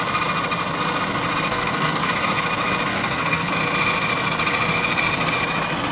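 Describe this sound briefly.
Gmade GS02F Buffalo RC scale crawler driving over a dirt trail: its electric motor and geartrain whine steadily, the pitch drifting up and down as the truck speeds up and slows.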